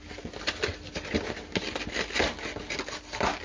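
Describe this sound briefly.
Snack packaging crinkling and tearing as it is opened, in irregular sharp crackles and rustles with several louder snaps.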